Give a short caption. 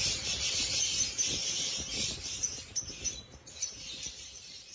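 Dense, high chattering and chirping of many caged birds, such as lovebirds in an aviary, mixed with low rubbing handling noise close to the microphone.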